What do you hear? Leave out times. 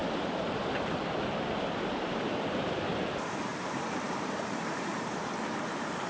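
Rushing water of a fast, icy river current, a steady even rush.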